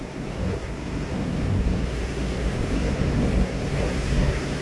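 Rough sea surf breaking and washing over a rocky shore, with strong wind rumbling on the microphone. A steady, loud wash of noise.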